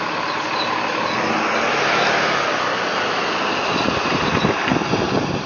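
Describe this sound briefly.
Honolulu Fire Department Engine 6, a 2013 Pierce Arrow XT pumper, drives past and away.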